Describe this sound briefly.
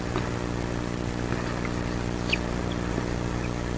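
Steady low electrical hum, with faint high peeps from wood duck ducklings.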